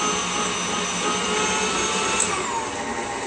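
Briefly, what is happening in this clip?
Electric tilt-head stand mixer running steadily with a motor whine, beating brownie batter in its steel bowl.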